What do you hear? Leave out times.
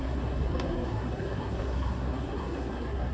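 Passenger train standing at a platform with its engines idling.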